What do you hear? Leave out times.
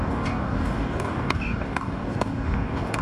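Pickleball paddles striking a hard plastic ball in a fast doubles rally.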